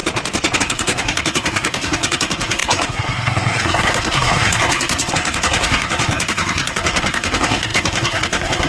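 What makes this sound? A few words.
power hammer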